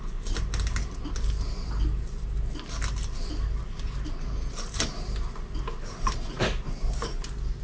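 Fillet knife cutting through a small chain pickerel on a wooden cutting board: scattered light clicks, crackles and scrapes as the blade works along the bones, with a louder stretch near the end.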